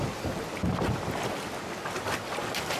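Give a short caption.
Canoe on a river: water rippling and splashing around the hull with paddle strokes.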